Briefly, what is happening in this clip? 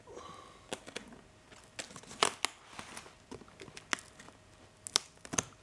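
Steel scissors cutting through clear packing tape and the cardboard seam of a shipping box: irregular sharp snips with tape crinkling.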